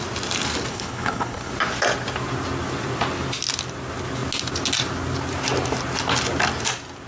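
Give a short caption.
Tiny kitchen knife chopping vegetables on a small wooden cutting board.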